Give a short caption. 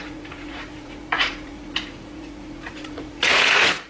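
A deck of cards being shuffled by hand: scattered taps and clicks of cards knocking together.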